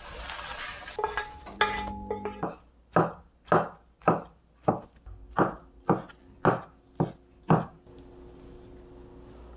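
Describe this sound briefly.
Beaten egg going into a hot oiled nonstick pan and scrambled with a spatula.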